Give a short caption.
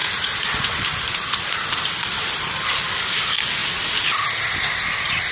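Outdoor field ambience: a steady high-pitched insect drone, with occasional bird calls.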